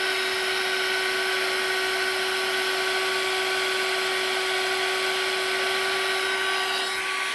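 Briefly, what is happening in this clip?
Small handheld hot-air heat gun running steadily, a fan noise with a steady whine, blowing hot air onto a phone's screen to soften the glue under the display.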